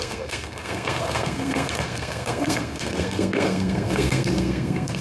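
Newspaper crinkling and rustling under a puppy as it scrabbles about on it, in a run of irregular short crackles, the sharpest a little past halfway.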